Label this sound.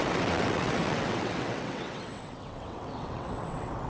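rushing water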